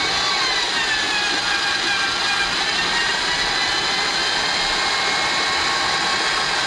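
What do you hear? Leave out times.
Chicago Electric mixing drill turning a drywall mixing paddle in a 5-gallon bucket, stirring sugar into warm water to make syrup. Its motor whines steadily.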